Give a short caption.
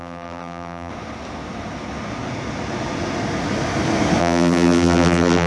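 A locomotive-hauled passenger train pulling into a station.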